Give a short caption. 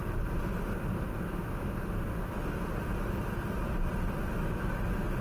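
Car driving, its road and engine noise heard from inside the cabin as a steady low rumble.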